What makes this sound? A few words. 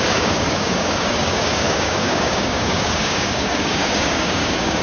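surf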